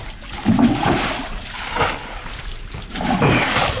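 Water splashing and sloshing in irregular bursts in a shallow pit that is being drained of water to get at the fish.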